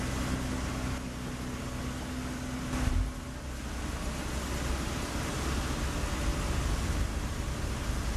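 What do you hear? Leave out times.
Cat 320D2 GC excavator's diesel engine running steadily under work, its pitch shifting a little at times, with road traffic passing.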